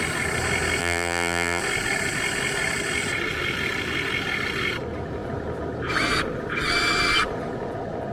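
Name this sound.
RC excavator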